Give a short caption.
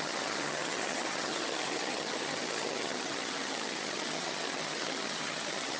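Steady, even rush of heavy rain falling.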